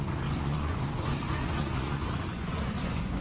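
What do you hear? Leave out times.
Dirt-track stock car's engine running through its newly fitted mufflers as the car is driven slowly out of the shop: a loud, steady, deep exhaust note.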